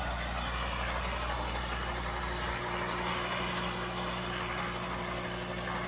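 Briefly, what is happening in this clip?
Robinson R22 Beta helicopter's four-cylinder Lycoming piston engine and rotors running steadily on the ground before takeoff, a steady droning hum of several tones.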